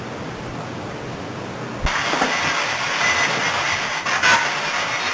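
Loud, steady hiss of heavily amplified recorder noise, played back as a purported spirit voice (EVP). About two seconds in it changes abruptly to a brighter hiss with a few faint, brief sounds in it; no clear words stand out.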